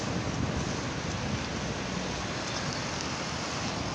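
Steady wind rushing over a phone's microphone as a cyclist rides along, a dense low rumble with no clear tones.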